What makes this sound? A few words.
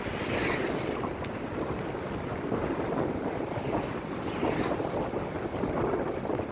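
wind noise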